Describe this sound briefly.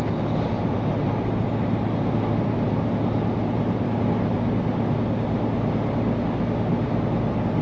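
Scania P410 truck under way.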